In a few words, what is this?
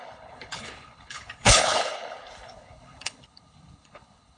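shotgun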